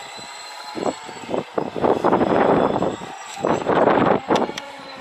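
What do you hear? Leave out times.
Radio-controlled speedboat running fast across choppy water. Its motor and hull spray swell and fade in irregular bursts as it skips over the waves.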